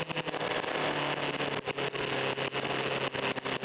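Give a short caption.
Motorcycle engine running at cruising speed under heavy wind rush on the microphone.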